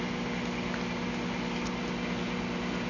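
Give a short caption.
Microwave oven running with a lit candle inside: a steady, even hum with a couple of faint ticks.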